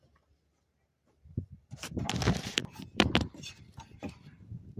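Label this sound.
wiper blade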